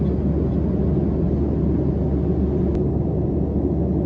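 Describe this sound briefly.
Steady in-flight cabin noise of a Boeing 737-800 heard from a window seat: a loud, even low rumble, with two faint clicks.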